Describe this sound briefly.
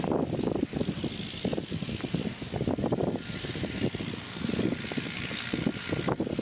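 Wind buffeting the microphone in uneven gusts, with a thin steady high hiss above it.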